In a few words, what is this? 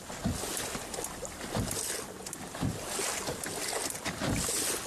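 water splashing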